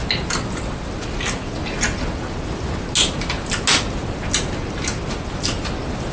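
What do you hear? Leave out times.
Close-miked eating: faint wet chewing and mouth clicks.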